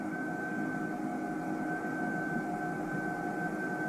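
Steady background hiss and hum with a thin, constant high whine, unchanging throughout; no distinct sound event.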